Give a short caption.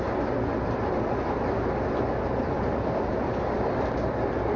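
Class 742 diesel-electric locomotive under way, heard from inside its cab: a steady engine drone mixed with running noise from the wheels, with faint clicks as they pass over rail joints.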